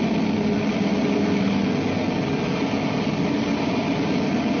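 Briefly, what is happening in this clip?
Electric guitar run through two chains of effects pedals, producing a dense, steady low drone with a rapid flutter that holds throughout.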